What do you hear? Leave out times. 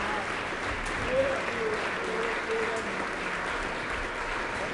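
Audience applauding steadily, with some voices calling out in the crowd.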